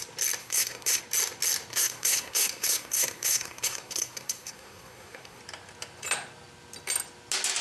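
Hand ratchet clicking steadily, about three clicks a second, as a bolt holding the brake hose guide is unscrewed. The clicking stops about four seconds in, followed by a few light clicks and handling noise near the end.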